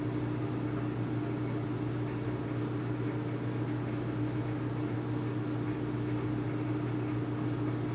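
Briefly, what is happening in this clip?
Microwave oven running, a steady hum as it heats a bowl of oats and water.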